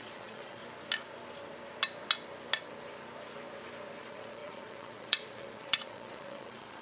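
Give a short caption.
Metal tongs clicking against a stainless steel colander and plate while shredded cabbage is served.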